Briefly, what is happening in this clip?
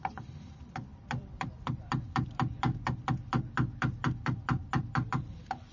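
Rubber mallet striking a wooden press jig, driving a new output shaft oil seal into a Velvet Drive marine transmission. A few scattered taps.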